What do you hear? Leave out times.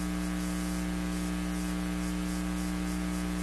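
Steady electrical hum with a faint hiss, with no sound of the guns being fired.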